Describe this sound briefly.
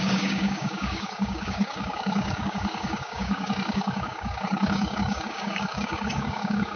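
High-speed passenger ferry's engines running with a steady low hum, heard across the water as the ferry manoeuvres to dock.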